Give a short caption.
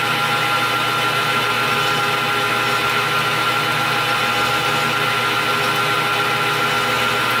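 Metal lathe running at a steady speed, a constant motor and gear whine over a low hum.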